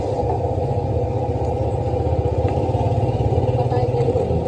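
Steady low mechanical rumble with a constant hum, running evenly with no distinct separate events.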